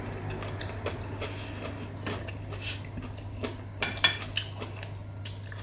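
Metal fork clinking and scraping against a cut-glass salad bowl: a string of light clicks, with a few louder ringing clinks about four seconds in.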